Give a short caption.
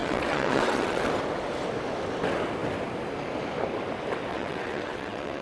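Surf breaking and washing up a sandy beach.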